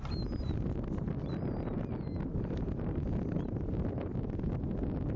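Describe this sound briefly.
Wind buffeting the microphone, a heavy rumble throughout.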